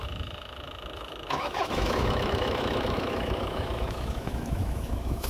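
Audi 2.0 TDI BRE four-cylinder diesel engine cranking and catching about a second in, then running at idle. A steady high whine is heard before it starts.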